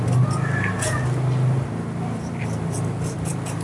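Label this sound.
knife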